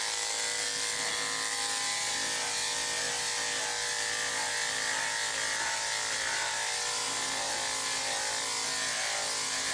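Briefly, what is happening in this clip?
Corded electric dog clippers running steadily with an even hum as they shave through a heavily matted coat.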